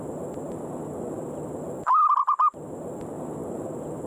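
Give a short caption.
Zebra dove's short rolling 'kerr' call.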